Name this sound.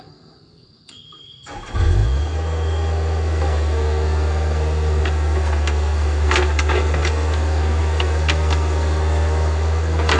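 excavator engine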